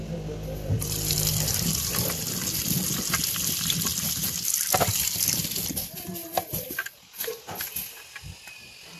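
Tap water running into a ceramic bathroom sink and splashing over a plastic toy water pistol as it is filled. It starts about half a second in and stops about six and a half seconds in, and a sharp knock sounds at the very start.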